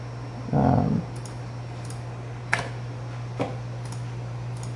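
A few computer mouse clicks as menu items and a dialog button are clicked, the clearest two about two and a half and three and a half seconds in, over a steady low hum. About a second in, a short low hum from a voice.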